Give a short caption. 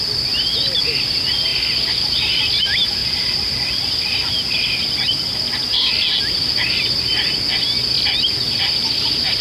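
A steady high insect trill with many birds chirping and calling over it, short calls coming and going throughout.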